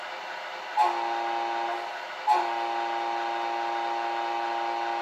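The sound unit of a radio-controlled Scania R620 truck model sounds its air horn twice through its small speaker: a short blast about half a second in, then a long one held until the end. Under the horn runs its steady simulated diesel idle.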